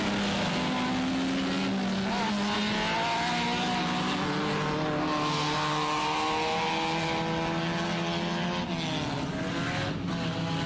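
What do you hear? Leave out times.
Engines of several small hatchback race cars running hard on a dirt autocross track, their notes overlapping.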